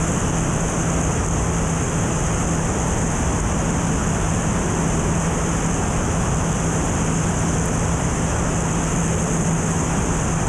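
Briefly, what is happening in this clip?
Single-engine propeller airplane in steady cruise, heard from outside the airframe: an unchanging propeller and engine drone with a constant deep hum, under heavy wind rush on the microphone and a steady high hiss.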